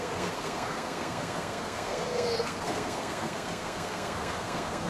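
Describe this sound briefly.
Spiced onion-tomato masala sizzling steadily as it fries in an aluminium kadai, with a few scrapes and knocks of a spatula against the pan.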